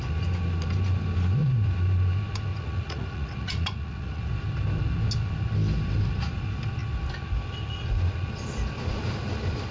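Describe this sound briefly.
A drill press motor runs with a steady whine while its bit drills out a broken bolt in an aluminium engine casing.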